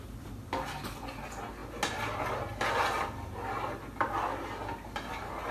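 Kitchen containers and utensils being handled on a countertop: a handful of separate knocks and clatters, roughly a second apart.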